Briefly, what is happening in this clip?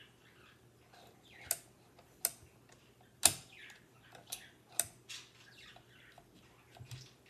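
Irregular sharp metallic clicks and clacks, a few much louder than the rest, from the custom slow-locking bolt of a Savage Rascal .22 rimfire bolt-action rifle being opened, closed and cocked by hand.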